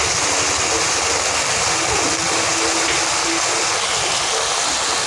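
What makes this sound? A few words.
frying food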